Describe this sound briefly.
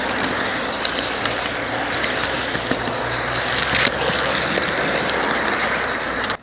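HO-scale model train running along its track, heard from a camera riding on it: a steady rolling noise of wheels and motor.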